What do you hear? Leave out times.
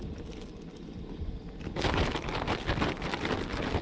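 Camp cooking sounds as catfish is prepared for frying: liquid pouring and stirring and the fish being handled. The sound changes abruptly several times, as in separate short shots.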